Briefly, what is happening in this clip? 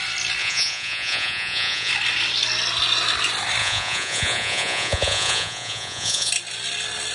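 Corded electric drill running continuously with its bit grinding into a shopping cart's steel frame, the motor pitch wavering as the load changes.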